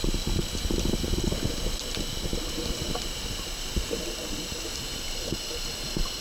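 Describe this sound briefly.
Underwater sound picked up by a camera in its waterproof housing: irregular low rumbling and sloshing of water against the housing, with scattered sharp clicks and a faint steady high whine.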